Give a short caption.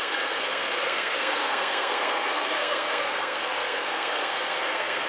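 Handheld blow dryer with a concentrator nozzle running steadily, blowing hot air onto hair held over a round brush. It is heating a brushed crease along a part to set a ridge for volume.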